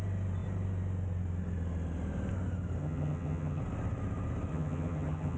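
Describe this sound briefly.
KTM twin-cylinder motorcycle engine running steadily while the bike is ridden along the road, over a haze of wind and road noise.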